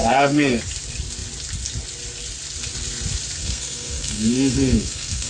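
Salmon fillets sizzling in melted garlic butter on an indoor electric grill, a steady frying hiss.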